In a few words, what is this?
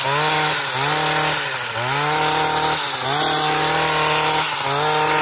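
petrol power tool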